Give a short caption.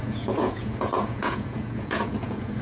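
Metal ladle knocking and scraping against an aluminium kadai while stirring chicken in watery gravy: about six irregular sharp clinks.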